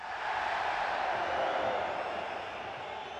Soundscapes > Other
CRWDReac-SOCCER Millerntor Stadium Crowd Reaction Excited 01 PHILIPP FEIT FCSP 29.546 Sound Of Sankt Pauli
Authentic live recording from FC St. Pauli’s Millerntor Stadium, capturing the collective excitement of 29,546 passionate fans. The crowd roars with energy as the atmosphere swells — voices rise, anticipation builds, and a wave of cheers and shouts fills the stands.